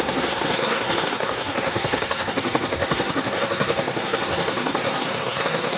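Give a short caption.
CH-47 Chinook tandem-rotor helicopter hovering low overhead.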